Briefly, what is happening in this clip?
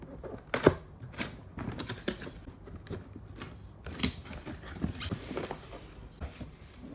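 A cardboard box being opened by hand: flaps pulled and lifted, with scattered knocks and cardboard rubbing on cardboard.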